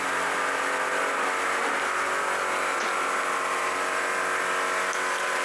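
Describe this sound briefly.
A faint steady electrical hum of room tone.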